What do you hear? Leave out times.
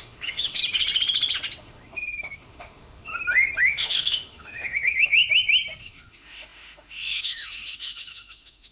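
Chestnut-capped babbler singing.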